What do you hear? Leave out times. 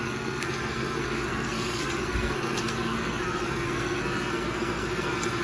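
Revox A77 MkIV reel-to-reel tape recorder in fast rewind: a steady, quiet hum from the spooling motors and the tape whirring between the reels, with no rattles.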